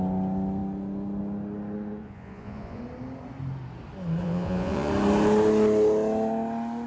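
A 1991 Acura NSX's 3.0-litre V6 breathing through a full-titanium RFY GT exhaust, driving past at speed. The engine note rises in pitch under acceleration, is loudest about five and a half seconds in as the car passes, then falls away near the end.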